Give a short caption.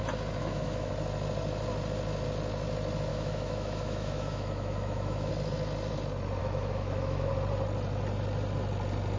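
JCB 3DX backhoe loader's diesel engine running steadily at an even, low speed, with a few faint clicks.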